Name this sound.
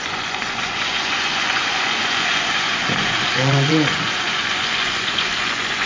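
frying fish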